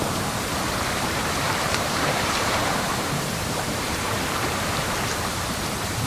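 Steady rushing ambience of an open rocky seashore, with no single event standing out.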